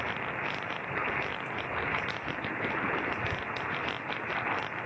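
Eton E1 XM shortwave receiver tuned to 7114 kHz on the 40 m amateur band, its speaker giving a steady hiss of band noise with frequent crackles of static and no voice coming through.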